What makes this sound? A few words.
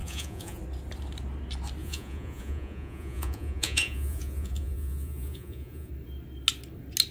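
electric motor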